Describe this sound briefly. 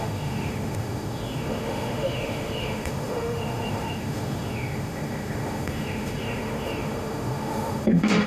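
Birds singing outside in groups of short, quick falling chirps over a steady background hiss, with a few faint single clicks from hand-stripping the plastic of a cable connector.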